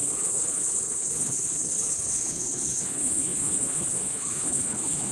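A steady, high-pitched insect chorus drones without a break, over a low, even background rumble.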